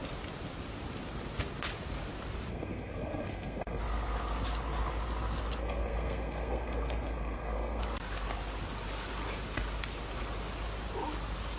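Insects chirping steadily in the background, with a sharp knock about a second in and a fainter one later.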